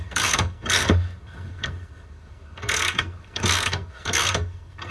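Ratchet socket wrench winding the drive screw of a scissor box lift raising a motorcycle: a burst of ratchet clicking with each swing of the handle, about two a second, with a pause of about a second and a half in the middle.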